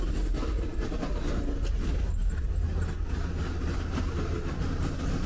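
Bus cabin at highway speed: a steady, loud low rumble of engine and road noise.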